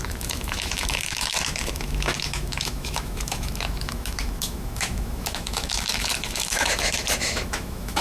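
Small plastic wrapper crinkling and crackling as fingers pick and tear it open, with many small clicks and ticks.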